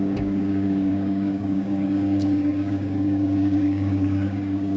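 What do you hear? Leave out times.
Engine-driven smoke fogging machine running with a steady low drone.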